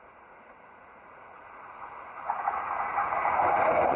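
Passenger train approaching and arriving alongside at speed: its running noise grows steadily louder, swelling sharply over the last two seconds as the front of the train draws level.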